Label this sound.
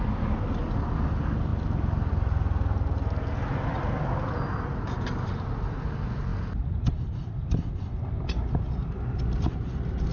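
traffic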